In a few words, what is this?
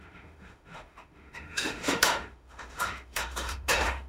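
tile work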